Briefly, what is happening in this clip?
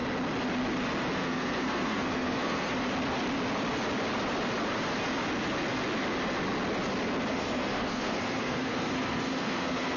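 BNSF intermodal freight train's cars rolling past close by: a loud, steady rumble of steel wheels on rail with a steady droning tone underneath.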